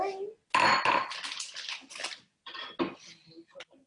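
Metal kitchenware clattering: a sharp clang about a second in that rings briefly, then a run of lighter clinks and rattles.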